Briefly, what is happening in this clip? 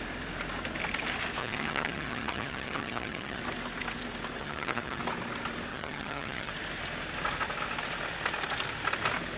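Toyota Land Cruiser LJ73 being driven over a rough dirt track, heard from inside the open vehicle: a steady rush of road and wind noise full of small crackles and rattles, over a low engine drone.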